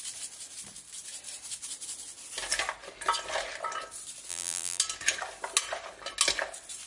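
Cut raw red potatoes and carrot pieces tossed by hand in a stainless steel pot, knocking and rattling against the metal sides in irregular bursts from about two seconds in. Before that, the faint patter of seasoning shaken from a bottle over the vegetables.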